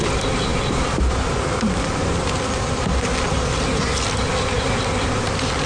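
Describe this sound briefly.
Honeybee colony in an open hive humming steadily. A few short knocks and clicks come from the hive tool working the wooden frames.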